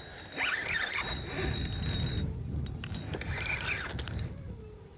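High squeaks from a fishing reel being cranked against a heavy fish, coming in short irregular bouts over a low rumble that lasts the first few seconds.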